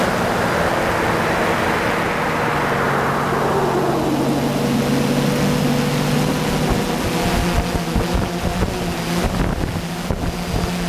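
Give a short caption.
DJI F550 hexacopter's motors and propellers whining steadily, heard from a camera on the airframe with wind rushing over the microphone.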